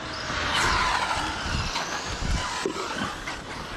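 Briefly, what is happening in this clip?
Radio-controlled cars with brushless electric motors running on a gravel track: motor whines rising and falling as they pass, over the hiss of tyres on gravel.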